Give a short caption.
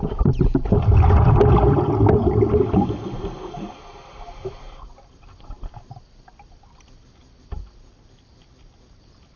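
Diver's exhaled air bubbling out underwater, heard through an underwater camera.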